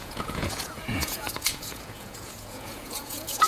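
Sticks of kindling handled and pushed into a small metal coal stove, quiet rustling with one sharp click about one and a half seconds in and a smaller one near the end.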